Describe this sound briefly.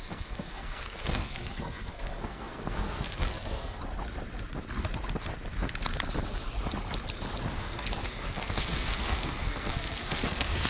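Wind rushing and buffeting on an action camera's microphone during a fast sled descent, with the sled's metal runners scraping and rattling over packed snow in frequent short scrapes and knocks.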